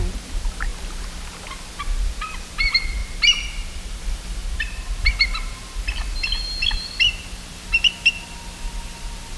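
Bald eagle chattering: runs of short, high piping notes, broken up and repeated over several seconds. A steady low rumble lies underneath.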